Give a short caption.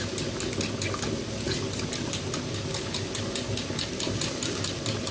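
Eggs being beaten with a fork in a bowl: rapid, steady clicking and tapping of the fork against the bowl.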